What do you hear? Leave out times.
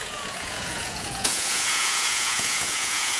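A handheld power tool running steadily.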